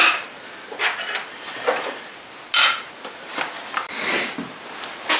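Small metal nuts and bolts clinking as they are dropped by hand, a few at a time, into the bowl of a small vibratory jewelry cleaner: a handful of separate sharp clinks, with a brief rustle about four seconds in.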